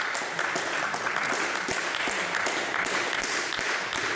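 Steady noisy background of a table tennis hall, with scattered sharp clicks of table tennis balls hitting tables and bats and a few louder knocks in the second half.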